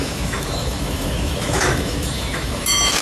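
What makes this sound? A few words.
clicks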